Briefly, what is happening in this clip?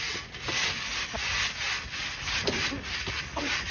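Rubbing, scuffing noise with scattered dull thumps as players move and jump on a trampoline mat during one-on-one basketball.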